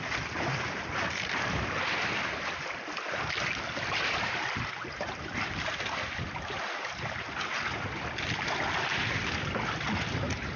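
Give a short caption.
Strong wind buffeting the microphone in gusts over choppy sea, with waves splashing against a small outrigger boat's hull and outrigger floats.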